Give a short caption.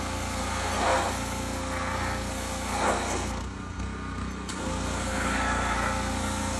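Pressure washer running steadily.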